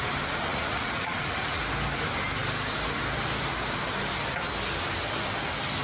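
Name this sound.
street traffic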